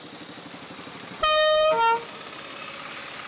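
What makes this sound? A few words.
police siren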